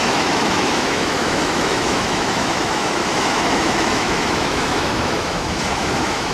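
Sea waves washing in the shallows, a steady rush of surf.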